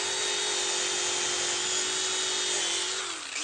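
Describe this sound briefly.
Angle grinder running with a steady high whine as it grinds out rotten, punky wood.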